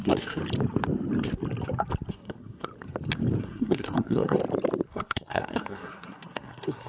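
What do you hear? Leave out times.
Swimming pool heard from underwater: a steady low hum.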